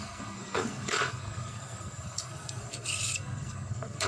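Metal tongs clinking and scraping against steel skewers and a steel pot as grilled beef pieces are pulled off the skewers into it: several separate short clinks, the loudest about a second in.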